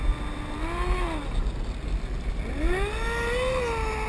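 Motor of a radio-controlled model T-45 jet whining as the throttle is blipped: a short rise and fall in pitch about a second in, then a bigger run-up a few seconds later that holds briefly and winds back down.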